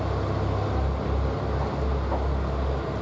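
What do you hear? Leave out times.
Diesel railcar engines make a steady low rumble as a JR Kyushu KiHa 185 diesel railcar pulls away from the platform.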